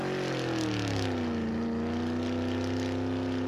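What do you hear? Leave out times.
A race car engine running loud.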